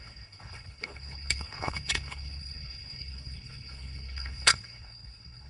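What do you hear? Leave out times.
Hands handling a plastic twist-port adapter and its screws on the back of a dish antenna: a few scattered sharp clicks and taps. Under them runs a steady low rumble and a faint steady high-pitched whine.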